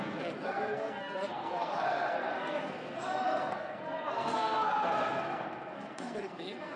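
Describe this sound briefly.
Dodgeballs bouncing and smacking on a gym floor during play, a few sharp impacts standing out, with voices calling out across the hall.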